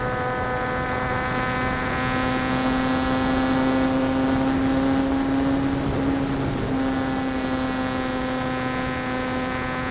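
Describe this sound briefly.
Electric motor and propeller of a ParkZone Stinson Reliant RC plane in flight, heard close up from a camera mounted on the plane.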